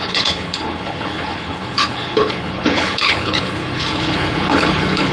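Metal ladle clinking and scraping against a metal pot while stirring boiled chickpeas into a thick masala, with irregular knocks, the loudest about four and a half seconds in.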